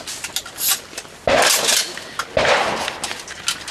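Two shotgun shots about a second apart, fired at clay targets, each trailing off in a short echo.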